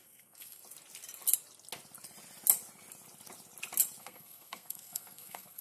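A spatula scraping and clinking against a pan at irregular intervals as chunks of onion are stirred into a thick chicken curry. The sound is fairly quiet, with a few sharper clinks standing out.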